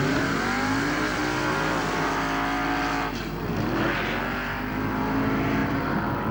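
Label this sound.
drag car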